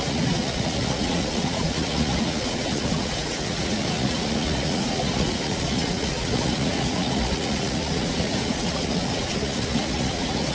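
Steady rushing of a mountain stream, with one faint click near the end.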